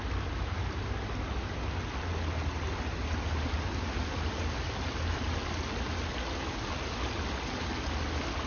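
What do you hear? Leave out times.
Shallow brook babbling over small rock cascades.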